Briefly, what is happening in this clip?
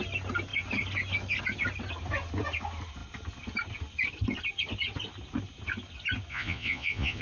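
A flock of young chickens calling as they peck at scattered grain: many short, high chirps overlapping without a break, with the light taps of beaks on the floor.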